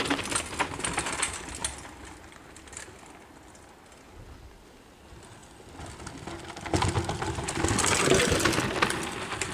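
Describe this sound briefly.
Mountain bikes passing one after another on a dirt forest trail, about five passes. Each pass brings a swell of tyre noise and the rapid ticking of a rear freewheel hub as the rider coasts by.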